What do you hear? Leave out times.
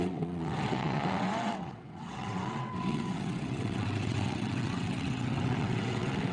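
Demolition derby trucks' engines revving hard, the pitch climbing and falling again and again.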